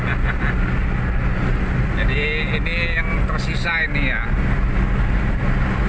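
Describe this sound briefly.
Car interior road and engine noise while cruising at motorway speed: a steady low drone of tyres on concrete and the engine.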